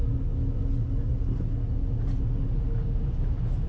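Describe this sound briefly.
Steady low rumble and hum of a ferry's engines, with a few faint clicks and knocks.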